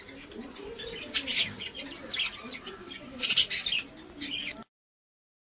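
A caged flock of budgerigars chirping and chattering, with sharp high calls loudest about one and a half seconds in and again about three and a half seconds in. The sound cuts off abruptly a little before five seconds, followed by silence.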